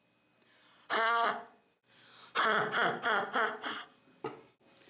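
A boy's short, ridiculous vocal noise about a second in, then a run of laughter in quick bursts.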